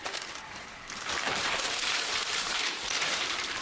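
Crinkly rustling and crunching of a bag of Goldfish crackers as a hand digs in and grabs a handful, swelling about a second in and easing off near the end.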